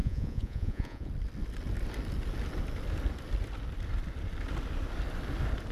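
Wind buffeting the microphone as a mountain bike descends fast over a rough dirt and gravel track, with the tyres rumbling and irregular knocks and rattles from the bike over bumps.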